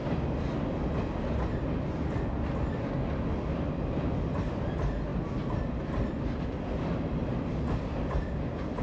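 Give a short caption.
Passenger train coaches rolling past at speed close by, a steady loud rumble with the wheels clacking over the rail joints.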